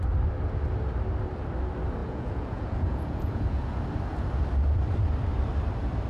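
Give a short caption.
Motorcade of cars and SUVs driving past on a street: a steady low rumble of engines and tyres that swells and fades as the vehicles go by.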